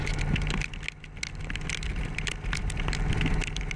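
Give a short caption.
2006 Yamaha Royal Star's V4 engine running steadily at road speed, under a constant crackle of sharp ticks from rain striking the helmet camera.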